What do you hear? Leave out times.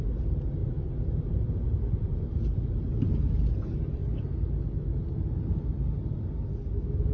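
Car driving, heard from inside the cabin.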